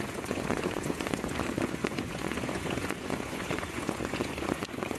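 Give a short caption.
Heavy rain falling on leaves, grass and wet paving: a dense, steady hiss of countless drop impacts that keeps an even level throughout.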